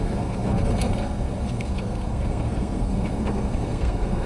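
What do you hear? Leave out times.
Vehicle driving on a dirt road, heard from inside the cabin: a steady low rumble of engine and tyres on the gravel surface, with a few sharp clicks.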